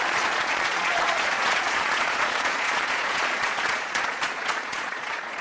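Audience applauding, a dense patter of many hands clapping that dies down over the last couple of seconds.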